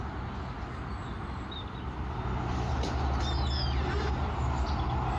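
Outdoor background of a low steady rumble that grows a little louder about halfway through, with a few short bird chirps just after it rises.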